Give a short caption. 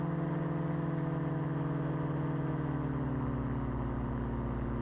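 Paramotor trike engine and propeller running steadily in flight.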